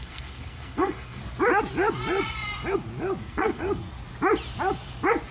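Pyredoodle puppies yipping: a run of short, high-pitched barks, several a second, starting about a second in.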